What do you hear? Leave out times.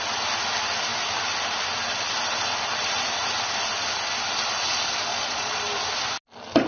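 Raw mutton pieces sizzling in hot oil with onions and green chillies, a loud, even hiss that slowly fades.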